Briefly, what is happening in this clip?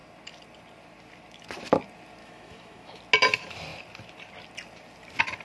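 Metal spoons clinking and scraping against a serving plate of pork sisig during a meal: a few sharp clinks.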